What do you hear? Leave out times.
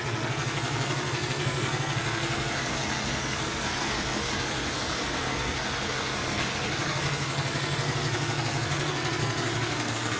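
Multi-head embroidery machine running, fitted with a stepper drive for needle jumping in place of the jump solenoid: a steady, fast mechanical chatter.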